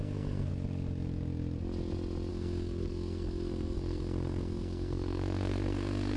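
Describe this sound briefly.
Husqvarna 630 supermoto's single-cylinder four-stroke engine, heard on board, running hard through bends: its note falls sharply and climbs again several times as the throttle is closed and reopened.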